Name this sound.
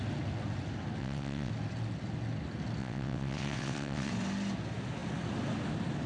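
race car engine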